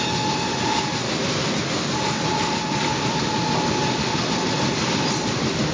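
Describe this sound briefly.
Loaded coal wagons of a goods train rumbling and clattering steadily past on the next track.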